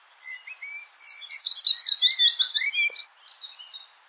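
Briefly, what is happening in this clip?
A songbird singing long, varied warbling phrases, four of them with pauses between.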